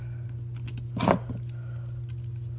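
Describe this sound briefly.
A screwdriver working a screw in a small electric motor's metal housing.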